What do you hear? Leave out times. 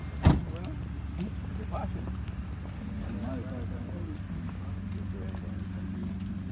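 Footsteps of several people walking on pavement.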